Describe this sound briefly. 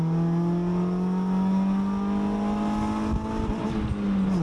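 Honda Civic EG four-cylinder engine through a cheap 'fart can' catback exhaust, heard from inside the cabin while accelerating hard in gear, its note rising steadily.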